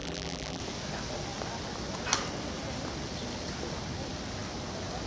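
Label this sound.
ambience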